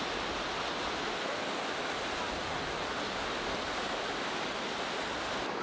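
Hot spring runoff water cascading down a mineral channel into a river: a steady, loud rush of water.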